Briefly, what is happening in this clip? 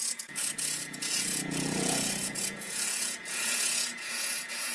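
Turning tool cutting into an areca stump spinning on a wood lathe: a steady scraping hiss peppered with rapid clicks as shavings fly off.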